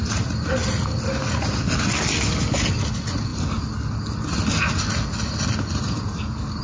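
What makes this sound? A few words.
dog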